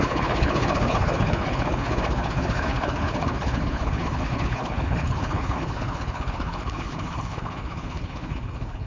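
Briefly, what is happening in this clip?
Class 14 'Teddy Bear' diesel-hydraulic D9526 passing with a brake van, its Paxman diesel engine running and wheels rolling on the rails.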